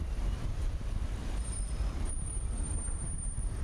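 Rumbling city traffic noise recorded from a moving bicycle in the street, with no voice. About two and a half seconds in, a thin high whine joins it and holds until near the end.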